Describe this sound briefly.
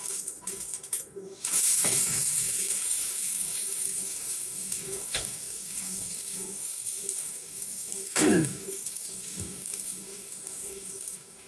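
A zucchini pancake sizzling in hot oil in a nonstick frying pan.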